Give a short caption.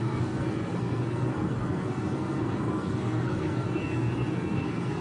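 Steady vehicle engine hum and road noise heard from inside a car's cabin.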